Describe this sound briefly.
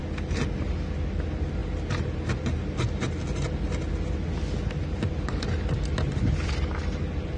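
Snap-off utility knife cutting through a paper template and the dashboard's outer skin, giving irregular small clicks and scrapes as the blade works along the outline, over a steady low hum.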